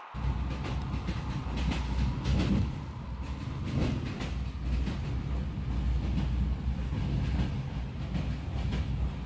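A train passing: a heavy low rumble with the clickety-clack of wheels over rail joints. It starts abruptly about half a second in.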